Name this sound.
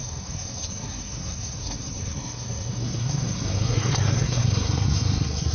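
motor vehicle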